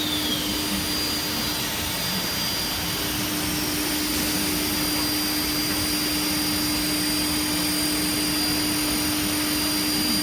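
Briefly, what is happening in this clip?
Three-metre aluminium-profile CNC machining centre with its spindle milling along an aluminium profile: a steady mechanical drone with a low hum and a high whine.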